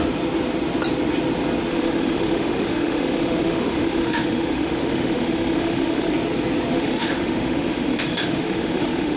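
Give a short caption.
A metal ladle scooping steamed fish from a pan into a stainless-steel bowl: scattered sharp clinks and knocks of metal on metal over a steady low hum.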